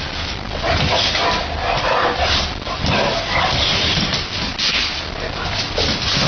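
Animal sounds in short bursts, about one a second, over a steady background hiss.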